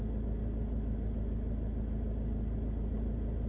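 A steady low hum, unchanging, with a faint steady tone in it.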